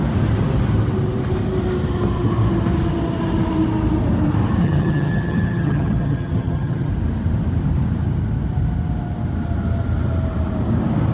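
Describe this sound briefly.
Shonan-Shinjuku Line electric commuter train pulling out, its motor whine falling slowly in pitch as it moves off, over a steady rumble of wheels on rail.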